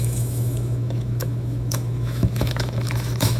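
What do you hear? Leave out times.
A cardboard trading-card box and its plastic wrap being cut and torn open by hand: scattered light clicks and taps.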